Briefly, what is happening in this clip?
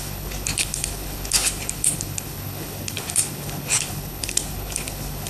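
Plastic joints and parts of an S.H.Figuarts Kamen Rider Kuuga Ultimate action figure clicking as its arm and shoulder are moved by hand.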